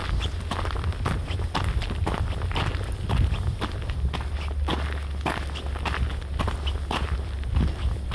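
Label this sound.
footsteps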